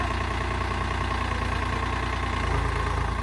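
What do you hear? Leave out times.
Tractor diesel engine running steadily with an even, low rumble.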